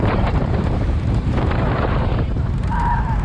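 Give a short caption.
Steel roller coaster train running through its course, heard from the front row: a steady rush of wind and a low rumble of the wheels on the track. Riders scream and yell in short rising and falling cries at several points.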